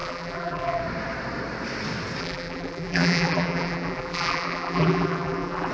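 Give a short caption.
Ice hockey game in an indoor rink: a steady wash of rink and crowd noise, broken by a few sharp knocks against the boards.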